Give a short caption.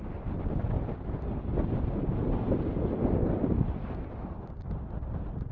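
Gusty wind buffeting the microphone: an uneven low rumble that comes in bursts.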